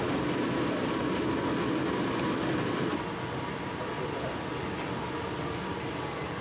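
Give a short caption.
Commercial kitchen sounds in several short takes.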